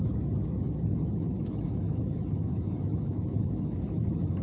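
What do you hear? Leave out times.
Cabin noise of a Super Air Jet Airbus A320-family airliner on its landing approach: the steady low rumble of the jet engines and the airflow over the fuselage, heard from a window seat over the wing.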